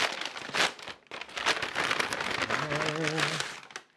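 A USPS Priority Mail envelope being torn open by hand: a long run of tearing and crinkling, with a short hum from the man about three seconds in.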